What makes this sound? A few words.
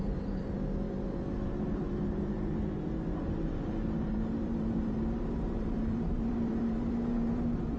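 race car engine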